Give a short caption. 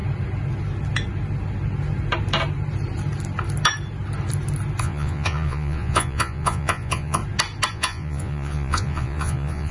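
A metal spoon stirring a thick, oily paste in a glass bowl.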